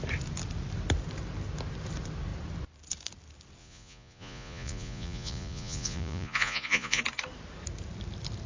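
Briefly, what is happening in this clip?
Close-up food-preparation sounds from a run of short shots: soft clicks and crackles as skins are peeled off steamed beans, and scraping and mashing of bean paste with a silicone spatula. The sound changes abruptly at several edits, over a low steady hum.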